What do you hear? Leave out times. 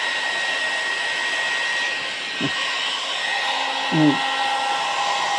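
Hot air styling brush running steadily.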